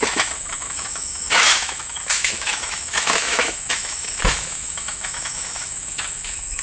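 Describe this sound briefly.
Steady high-pitched insect drone, with scattered rustles and sharp knocks as a long-pole oil palm harvesting sickle (egrek) works at a palm's crown.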